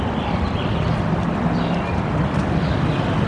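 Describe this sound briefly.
City street traffic.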